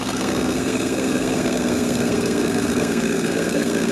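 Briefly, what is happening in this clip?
Chinese 52cc two-stroke chainsaw with an 18-inch bar cutting through a stack of willow logs.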